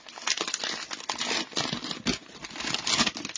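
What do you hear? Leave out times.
Cellophane wrapper of a trading-card cello pack crinkling in a fast, irregular run of crackles as gloved hands tear it open and pull out the cards.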